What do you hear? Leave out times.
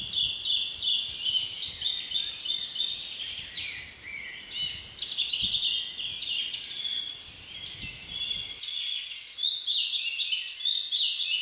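A dense chorus of birds chirping, many short high calls overlapping without pause.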